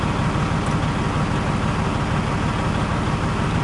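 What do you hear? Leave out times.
Heavy diesel semi-truck engine idling, a steady low tone that does not change.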